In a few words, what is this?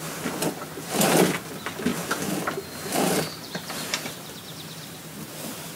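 horse rubbing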